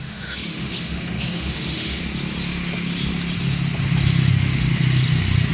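Insects chirping in a steady, high, even drone. Underneath is a low steady hum that swells through the middle and stops shortly before the end.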